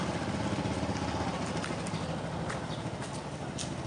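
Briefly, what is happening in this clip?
A motor vehicle engine passing by.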